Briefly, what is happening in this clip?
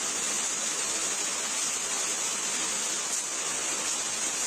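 Heavy rain falling steadily on a flooded street, a loud, even hiss of rain on running water.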